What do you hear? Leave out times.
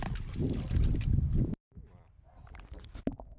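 Muffled underwater rumble and sloshing, with scattered clicks, from lake water moved by a hand and a landing net as a trout is released, heard through a submerged microphone.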